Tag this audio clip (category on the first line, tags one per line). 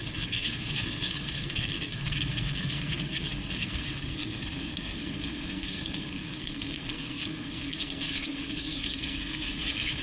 Soundscapes > Nature
nature
natural-soundscape
weather-data
Dendrophone
soundscape
sound-installation
phenological-recording
alice-holt-forest
artistic-intervention
raspberry-pi
modified-soundscape
field-recording
data-to-sound